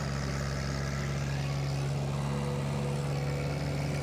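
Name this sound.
tractor engine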